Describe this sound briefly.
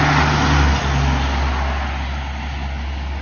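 Heavy trucks on the road.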